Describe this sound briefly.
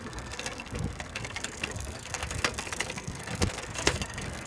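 Rolling noise from riding along a pavement: a steady rush of wind and tyres, with rattles and knocks from the camera-carrying vehicle as it goes over bumps and paving joints, several of them sharp and loud.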